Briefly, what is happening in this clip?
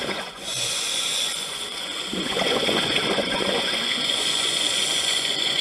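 Muffled underwater sound through an action camera's waterproof housing.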